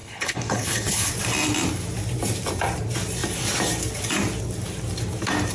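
Rubber drive belt being worked by hand onto a bagger motorcycle's rear pulley: rubbing and scraping with a few sharp clicks. A steady low hum comes in about half a second in.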